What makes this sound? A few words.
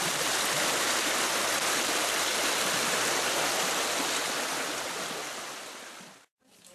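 river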